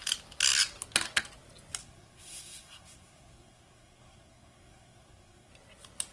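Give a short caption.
Paper pieces being handled and rubbed down onto cardstock by hand, giving short papery scraping rustles.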